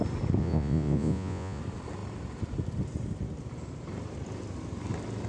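Wind buffeting the microphone over a motorcycle's engine and road noise while riding. The rumble eases off in the middle and builds again near the end.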